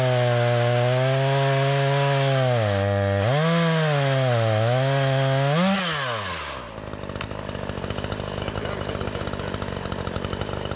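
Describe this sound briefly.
Echo CS-3510 two-stroke gas chainsaw.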